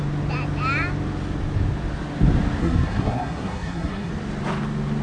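A steady low machine hum running through, with a dull thud a little under two and a half seconds in.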